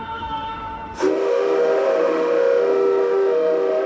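Steam locomotive C57 135's whistle blowing one long blast that starts suddenly about a second in, several steady tones sounding together.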